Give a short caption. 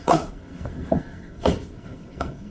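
Butter knife clinking and scraping against a glass mixing bowl while stirring soda bread dough, in irregular separate knocks with quiet between them.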